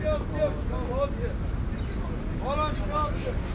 fish market near Galata bridge, Istanbul
walking through the small fish market near the Galata bridge
February 2010